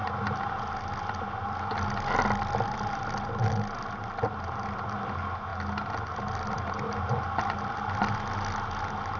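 Steady rush of air past a hang glider in flight, picked up by a camera mounted on the glider's frame, with a few light knocks.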